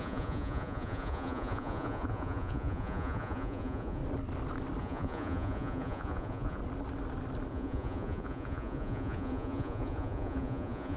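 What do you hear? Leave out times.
Riding noise of an e-mountain bike on a trail: a steady rush of wind and rolling noise with a constant low hum, unbroken throughout.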